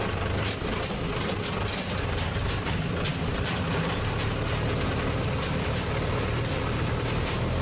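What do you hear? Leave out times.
Tractor engine running steadily as the tractor drives along, heard from the driver's seat, with a strong low hum.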